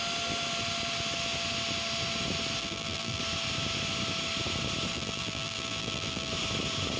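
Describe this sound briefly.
A few clicks.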